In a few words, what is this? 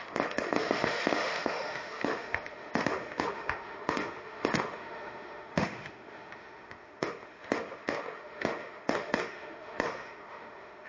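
fireworks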